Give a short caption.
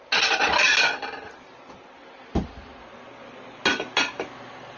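Dishes and cutlery being handled on a kitchen counter.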